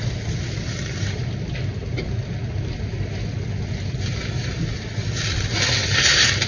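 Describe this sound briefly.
Bok choy being stir-fried in a stainless steel wok: a spatula scraping and turning the greens.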